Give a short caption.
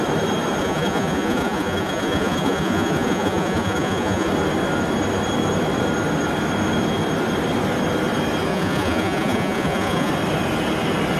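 3200 mm copy-paper-making machine running: a loud, steady mechanical noise with several constant high-pitched whines over it.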